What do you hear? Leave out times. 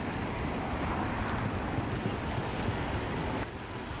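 Road traffic running past, a steady rush with a low rumble.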